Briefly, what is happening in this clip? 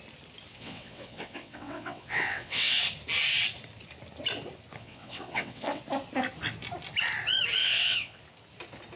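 A flock of free-range chickens clucking and calling on and off.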